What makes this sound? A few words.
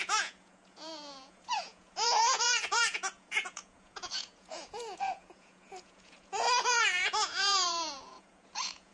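baby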